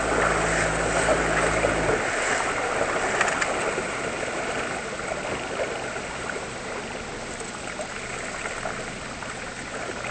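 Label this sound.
outboard motor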